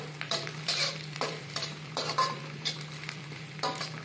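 Spatula scraping and knocking against a kadai (wok) while stir-frying chopped cabbage, carrot, capsicum and egg, about two or three strokes a second, over a light sizzle. A steady low hum runs underneath.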